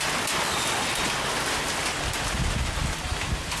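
Light rain falling: a steady hiss with scattered single drops ticking, and a few dull low thumps in the second half.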